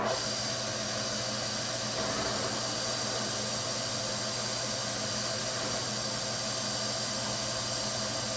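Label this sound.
milling machine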